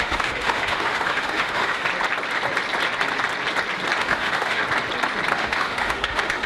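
Audience applauding steadily, many hands clapping, easing off a little near the end.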